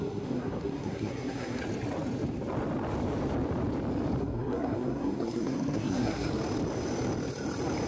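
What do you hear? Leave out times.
Nilgiri Mountain Railway train, hauled by a diesel locomotive, running along the line.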